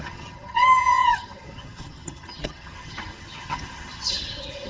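A cat meowing twice: a short meow right at the start and a louder one about half a second in.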